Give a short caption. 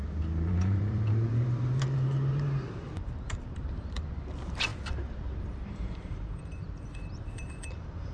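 A motor-vehicle engine speeds up.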